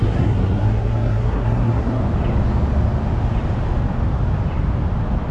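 Downtown street traffic: a nearby vehicle engine's steady low hum, strongest in the first two seconds, over the general noise of passing traffic.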